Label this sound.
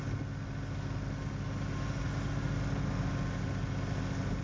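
tractor engine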